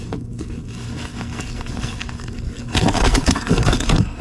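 Handling of a sea perch being bled with a knife on a plastic cutting board: faint scrapes and ticks, then a quick cluster of loud knocks and rattles about three seconds in, over a steady low hum.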